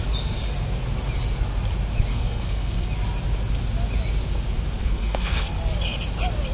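Steady high-pitched drone of an insect chorus, with a few faint short chirps and a single sharp click about two seconds in.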